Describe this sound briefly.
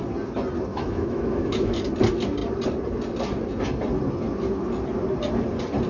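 Narrow-gauge railway carriage running along the track: a steady rumble with irregular clicks and rattles from the wheels and coach.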